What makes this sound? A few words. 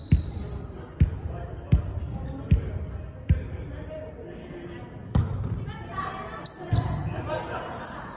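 volleyball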